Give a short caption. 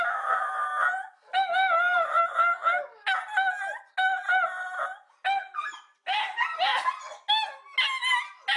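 Small black-and-tan dog howling.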